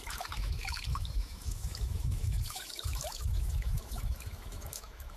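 Lake water trickling and splashing in small irregular spatters, over irregular low rumbles.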